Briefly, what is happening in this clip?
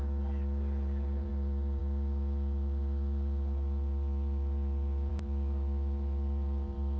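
A wall of car-audio subwoofers in a pickup bed plays a single steady, very loud deep bass tone with a buzzing edge, at full power for a sound-pressure (SPL) measurement that reads about 141.7 dB on the meter.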